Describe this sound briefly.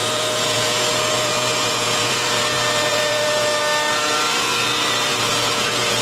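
Table saw running steadily while a wooden board is pushed through the blade: a continuous machine whirr with no break or change in level.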